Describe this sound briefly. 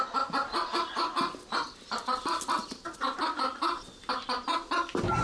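Chicken clucking.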